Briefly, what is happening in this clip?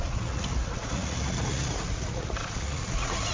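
Off-road motorcycle engine running on a rough dirt track.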